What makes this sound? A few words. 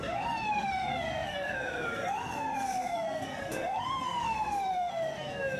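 fire truck siren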